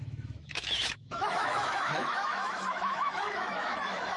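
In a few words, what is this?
phone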